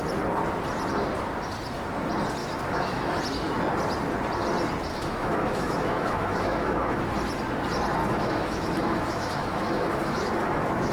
Rue Gabriel Péri, Saint-Denis, France - Intersection of R. Lanne + R. Gabriel Péri
This recording is one of a series of recording, mapping the changing soundscape around St Denis (Recorded with the on-board microphones of a Tascam DR-40).